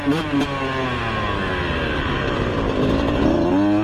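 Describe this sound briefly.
Kawasaki KX125 two-stroke single-cylinder engine ridden hard around a motocross track, its pitch repeatedly rising and falling as the throttle is opened and closed.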